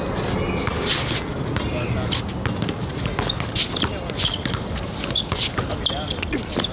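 A basketball being dribbled on an outdoor hard court: repeated bounces at an uneven pace, with faint voices under them.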